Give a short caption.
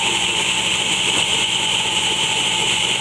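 Large sawmill band saw running steadily: a constant hiss over a low hum.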